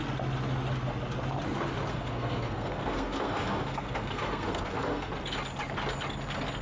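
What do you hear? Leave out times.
Steady engine hum.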